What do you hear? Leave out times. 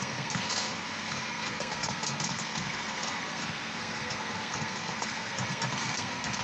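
Computer keyboard typing, faint keystrokes coming in irregular bursts with short pauses between, over a steady low hum.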